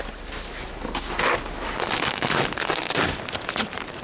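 Snow being dug and crunched, then from about two seconds in a quick series of crackly, rustling scrapes of stiff tent fabric as the tent's vent flap is handled.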